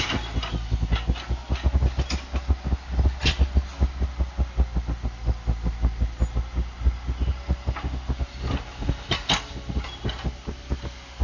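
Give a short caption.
Diesel engine of an old Caterpillar tracked hydraulic excavator running with a steady throb while it digs soil, with a short sharp noise now and then, about eight in all, as the bucket and arm work.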